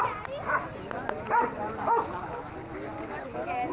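Dogs barking: a run of short barks in the first half, then quieter voices, with a few sharp clicks among the barks.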